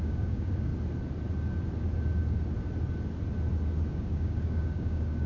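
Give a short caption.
Steady low hum and rumble with a faint, thin, steady high tone above it, unchanging throughout.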